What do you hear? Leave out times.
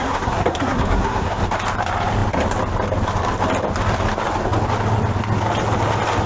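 A steady low machine hum runs under the crinkle and rustle of plastic seed packets and cardboard boxes being handled.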